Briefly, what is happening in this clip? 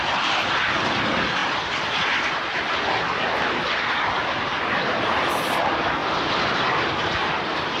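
Jet engines of Red Arrows BAE Hawk display jets flying a low pass over the airfield: a loud, continuous jet noise that swells and eases in waves.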